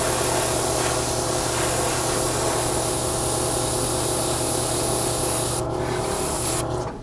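Top-loading airbrush spraying black paint: a steady hiss of air and paint over a low steady hum. The hiss changes about five and a half seconds in and stops just before the end.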